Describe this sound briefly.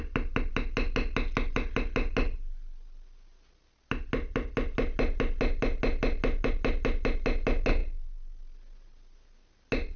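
Mallet rapidly tapping a metal beveling tool to bevel a cut line in leather, traditional hand bevelling.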